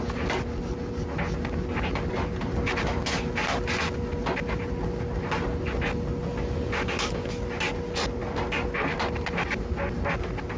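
Scratchy crinkling and rubbing of a Cat6 cable's thin plastic-insulated wires as fingers untwist and straighten the pairs, many short ticks. Behind it is the steady hum of a clothes dryer running.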